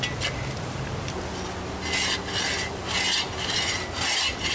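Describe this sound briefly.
Hand saw cutting through a wooden branch. A few short bouts of strokes come first.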